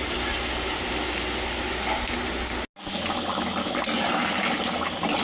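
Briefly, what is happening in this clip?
A kadai of pork and potato curry on the stove. First comes a steady sizzle of the frying meat. After a sudden break it changes to the bubbling of the curry simmering in added water, with a few sharp clicks of the metal spatula against the pan.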